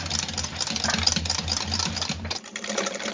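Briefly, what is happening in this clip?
Wire balloon whisk beating eggs and yogurt in a glass bowl: a fast, continuous run of clicks and taps as the wires hit the glass and churn the batter.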